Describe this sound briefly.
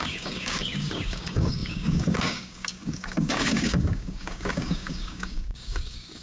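Irregular clicks and knocks from handling tackle and the fish in a small aluminum boat while a hook is worked out of a bream that has swallowed it deep.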